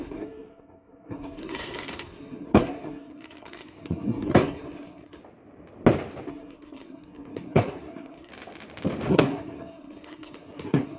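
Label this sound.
fireworks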